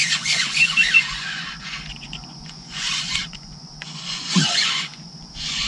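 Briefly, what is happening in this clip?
Fishing reel being cranked in spurts: a rasping whir in four runs.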